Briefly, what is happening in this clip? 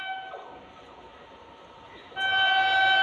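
Electric locomotive's multi-tone horn sounding as the train approaches at speed.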